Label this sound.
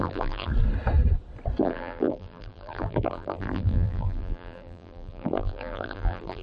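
canoe paddle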